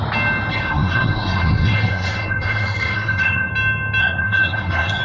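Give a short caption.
A diesel locomotive engine rumbles low and steady.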